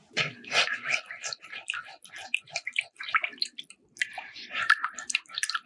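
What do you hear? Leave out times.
A silicone spatula stirs a milk and yeast mixture in a wooden bowl.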